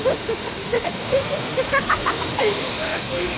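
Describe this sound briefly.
Girls laughing on a swinging Slingshot reverse-bungee capsule.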